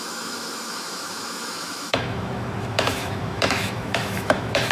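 Blender motor running steadily, stopping abruptly about two seconds in. Then a spatula scrapes the inside of the plastic blender jar and knocks against it in a string of short, sharp clicks, clearing flour stuck to the sides.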